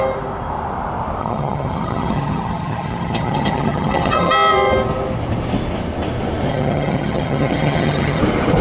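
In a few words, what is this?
train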